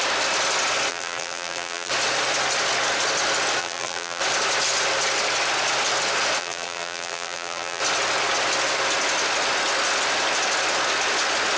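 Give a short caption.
Kubota semi-crawler tractor's diesel engine running steadily while it tows a round baler taking in rice straw, the engine and baler machinery making a loud, constant mechanical din with a steady hum.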